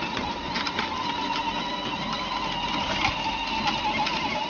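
A small machine running steadily: a continuous whine with a rapid stream of light clicks.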